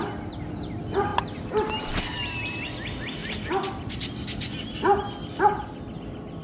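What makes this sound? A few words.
dog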